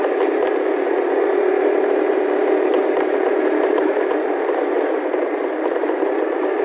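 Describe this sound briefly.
Motorcycle tricycle's engine running steadily on the move, with the body and sidecar rattling and clattering over a rough dirt track.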